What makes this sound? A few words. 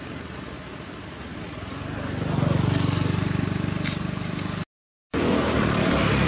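vehicle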